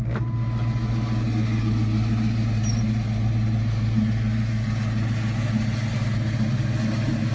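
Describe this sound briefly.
A 2004 Ford Mustang GT's 4.6-litre V8 idling with the clutch pedal out, carrying a horrendous clutch noise that the owner and his mechanic trace to a failing throwout bearing or pilot bearing.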